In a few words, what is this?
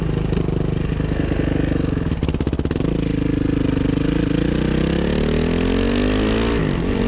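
dirt bike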